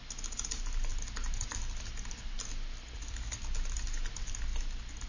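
Typing on a computer keyboard: a run of quick, irregular keystrokes over a low steady hum.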